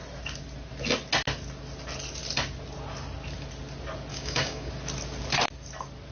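Soft squishing and scattered light clicks of a plastic-gloved hand and wooden chopsticks pulling apart spicy marinated raw crab over a plate of rice, with a sharper click about five seconds in.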